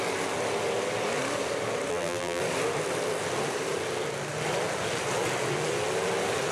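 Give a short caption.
Many fullsize demolition derby cars' engines running and revving together, their pitch rising and falling over and over.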